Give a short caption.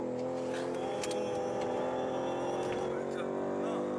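BMW M5's twin-turbo V8 heard from inside the cabin on a fast lap of a race circuit, revving up hard and dropping back under braking several times. A passenger's voice cries out over it now and then.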